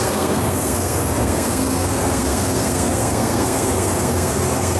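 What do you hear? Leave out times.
Gravity-feed automotive spray gun hissing steadily as it lays down a medium wet coat of metallic white base coat.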